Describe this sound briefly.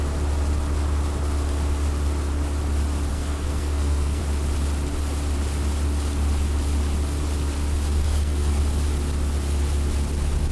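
A jon boat's outboard motor running at a steady speed under way, a constant low drone with wind buffeting the microphone and water noise over it.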